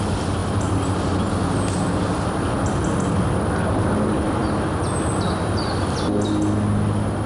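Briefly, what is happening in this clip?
Woodland ambience: a steady low rumble, like distant road traffic.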